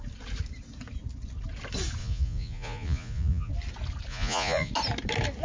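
A few sharp coughs about four and a half seconds in, over a low steady rumble.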